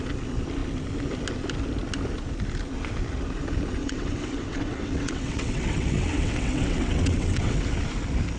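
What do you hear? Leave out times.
Mountain bike riding down dusty dirt singletrack: tyres rolling over dirt and loose rock, with sharp clicks and rattles from the bike over bumps and wind rumbling on the microphone.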